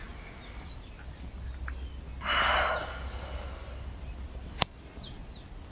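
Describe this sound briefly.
A quiet room with several faint, short, high bird chirps that fall in pitch.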